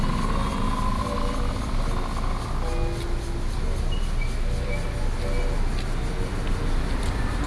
鹿野村, Luye Township - Small towns
In the street, Traffic Sound, Market, Small towns